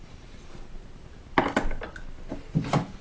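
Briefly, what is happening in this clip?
Metal clinks and knocks of hand work on a small engine opened down to the piston and valves: a few sharp clanks.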